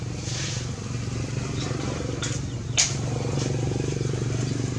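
A steady low machine hum, like a motor running, with a few faint ticks and one sharp click about three seconds in.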